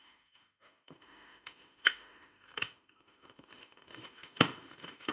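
Hard plastic parts of a brush-cleaning box clicking and tapping as small green plastic fittings are pressed into place by hand. Several sharp separate clicks with light handling rustle between them, the loudest click near the end.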